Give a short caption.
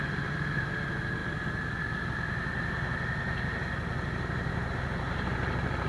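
Cruiser motorcycle engine running steadily at low parade speed, heard from the rider's seat, its note rising and falling gently with the throttle, with the rush of riding air over the microphone.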